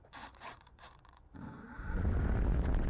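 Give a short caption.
Motor and propeller of a small RC P-51D Mustang, heard from a camera on the model. The motor runs up briefly to high power.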